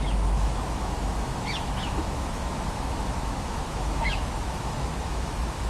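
Short, high bird chirps in three brief clusters: a few at the start, two about one and a half seconds in, and one more past the middle. Under them is a low, steady rumble.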